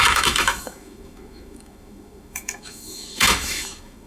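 Typing on a computer keyboard: a quick run of keystrokes in the first second, a few light taps near the middle, then one louder tap about three and a half seconds in.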